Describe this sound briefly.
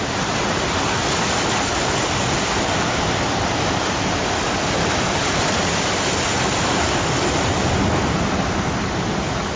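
Ocean surf breaking on a beach.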